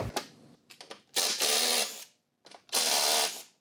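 Ratchet wrench with a 10 mm socket backing out a bolt. It gives two bursts of rapid ratcheting, each under a second, with a few light clicks between them.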